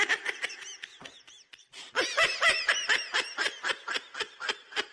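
High-pitched giggling laughter, a rapid chain of short laughs at about six a second: a brief run at the start, a pause, then a longer run from about two seconds in.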